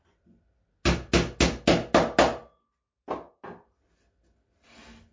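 Small hammer tapping a nail into the top edge of a wooden box: one blow, then a quick run of six strikes at about four a second, then two lighter knocks.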